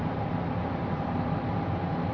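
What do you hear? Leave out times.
Steady background hum and hiss of machine-like room noise, with a faint constant whine on top.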